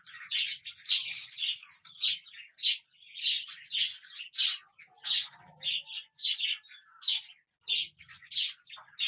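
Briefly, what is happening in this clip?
Budgerigars chirping: a dense, nearly continuous run of short, rapid high-pitched chirps and calls.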